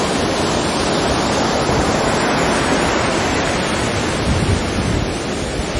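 Sea surf, a steady rushing wash of waves, with wind rumbling on the microphone.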